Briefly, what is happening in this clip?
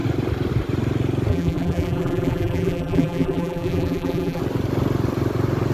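Steady drone of a vehicle being ridden along a street, an even engine hum under road and wind rush.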